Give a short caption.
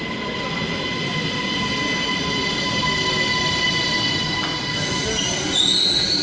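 ÖBB Cityjet electric multiple unit (Siemens Desiro ML) pulling into an underground station, growing steadily louder as it approaches.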